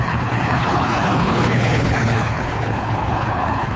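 A van driving past on the highway: tyre and engine noise swells to a peak about halfway through, then fades as it goes by.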